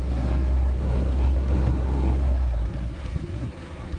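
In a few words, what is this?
outboard motor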